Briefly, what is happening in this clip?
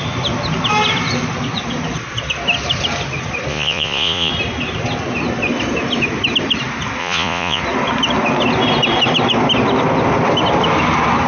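Chicks cheeping in scattered runs of short, high peeps, with chickens clucking.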